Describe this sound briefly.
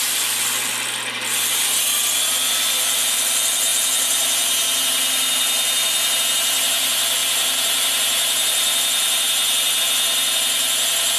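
High-speed rotary tool with an abrasive cutoff wheel, rigged as a tool post grinder, running with a steady high whine as it grinds through a hardened steel pin in the lathe.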